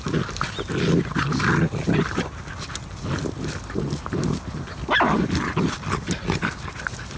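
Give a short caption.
Labrador puppies making short vocal sounds in bursts as they play-wrestle.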